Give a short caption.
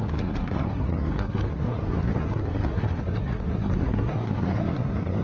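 Motorcycle riding at highway speed: a steady engine drone under loud wind noise on the microphone.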